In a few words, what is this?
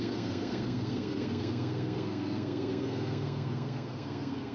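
engine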